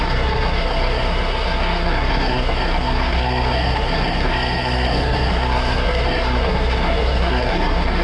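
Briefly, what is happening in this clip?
A few faint knocks.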